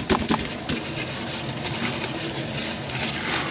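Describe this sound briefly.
Kitchen paper towels rustling and crinkling as they are handled and pressed onto raw chicken breasts, with light taps on the cutting board, coming and going in irregular spells.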